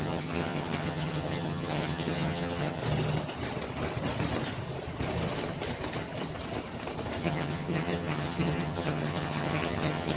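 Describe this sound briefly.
Traffic driving through a flooded road in heavy rain: car and motorbike engines running over a steady hiss of rain and water.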